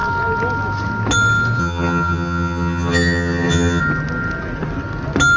Stadtkern, Essen, Deutschland - essen, willy brandt square, sounding play stones
Am Willy Brandt Platz nahe einer Rolltreppe. Der Klang klingender, hier in den Boden eingelassener Spielsteine. Im Hintergrund Gespräche einer Gruppe Alkoholiker und Verkehrsgeräusche der naheliegenden Straße
At the Willy Brandt Platz nearby a moving staircase. The sound of sounding play stones on the pavement. In the background a group of alcoholics and the traffic noise of the nearby street.
Projekt - Stadtklang//: Hörorte - topographic field recordings and social ambiences
29 March 2014, 15:30